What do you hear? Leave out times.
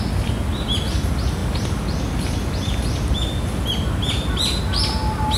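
Small songbirds chirping and singing: many short high chirps scattered throughout.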